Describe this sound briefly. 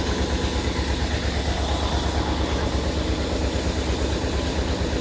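An engine idling, a steady low throb with an even rapid pulse.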